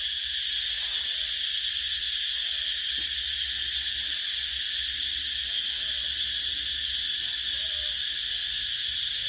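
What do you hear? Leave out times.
Cicadas singing in a steady, unbroken chorus, a dense high-pitched buzz.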